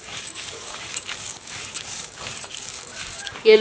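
Stone roller rubbing and scraping over a flat stone grinding slab (ammikal), grinding a wet paste of green chillies and seeds, a soft steady gritty scraping. A woman starts speaking near the end.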